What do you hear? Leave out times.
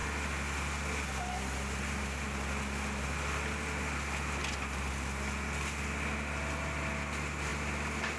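Mitsubishi hydraulic excavator's diesel engine running steadily under working load as the bucket digs and dumps ditch mud.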